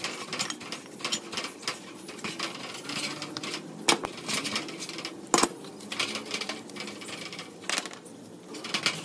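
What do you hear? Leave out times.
A paintbrush scrubbing old air-compressor parts in a metal tray of cleaning liquid, with sharp clicks of the metal parts knocking on the tray.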